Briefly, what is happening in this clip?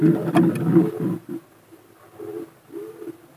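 Racing pigeons cooing low and rolling.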